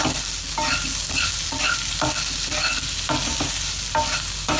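Potatoes with spice powders frying in oil in a pan, sizzling, as they are stirred. The stirring utensil scrapes and knocks against the pan every second or so.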